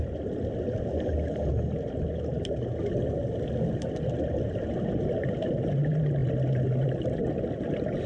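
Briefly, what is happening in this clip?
Muffled underwater rumble of scuba divers breathing through regulators and exhaling bubbles, heard from inside an underwater camera housing, with a higher hiss now and then.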